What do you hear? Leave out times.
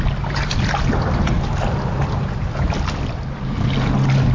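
Wind buffeting the microphone over water splashing and lapping at a rocky edge, with irregular short splashes and knocks as a caught fish is held in the shallows for release.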